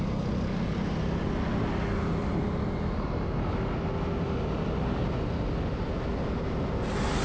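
Wind rushing over the microphone and a Yamaha Aerox 155 scooter's engine running steadily while riding at speed on the road. The noise changes abruptly about seven seconds in.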